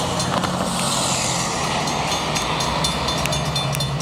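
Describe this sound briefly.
Mechanical railroad crossing bells ringing rapidly and steadily over the low rumble of approaching diesel locomotives.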